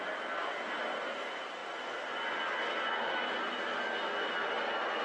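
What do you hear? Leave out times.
Jet engines of an Airbus A320-family airliner climbing out after takeoff: a steady rush of engine noise with a thin high whine running through it.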